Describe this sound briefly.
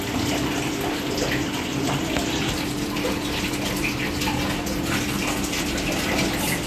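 Water running and trickling steadily with small splashes, over a constant low hum.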